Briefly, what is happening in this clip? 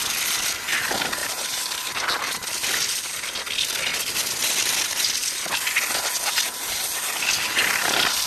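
Handheld electric air blower running steadily: a loud rush of air with a thin motor whine, blowing dust out of an open amplifier chassis.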